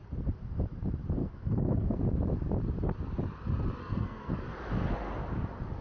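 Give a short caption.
Road traffic on a bridge.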